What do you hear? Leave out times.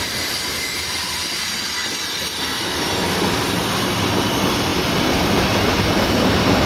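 Freight train cars (hoppers, tank cars and boxcars) rolling past close by: steady steel wheel-on-rail rumble and clatter.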